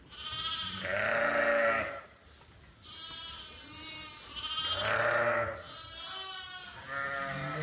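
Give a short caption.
Sheep bleating again and again, several quavering calls overlapping, with short pauses between bursts.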